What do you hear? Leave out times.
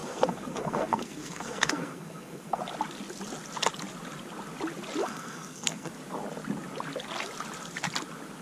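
Canoe paddles dipping and pulling through calm lake water.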